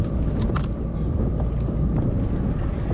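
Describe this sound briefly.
Wind buffeting the microphone over waves lapping against a jet ski, with a faint steady whine and a few light clicks.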